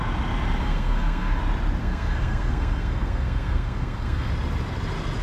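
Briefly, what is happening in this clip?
Road traffic passing at a highway junction, buses and cars giving a steady rumble of engines and tyres.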